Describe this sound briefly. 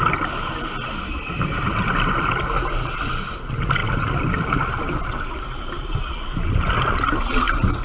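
Muffled underwater noise picked up through a diving camera's housing as it moves along the lake bottom: a steady low rumble and a constant mid-pitched hum.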